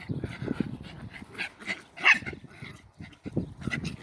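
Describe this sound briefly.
A German Spitz mother and her puppy tussling, with a few short high-pitched dog cries spread through.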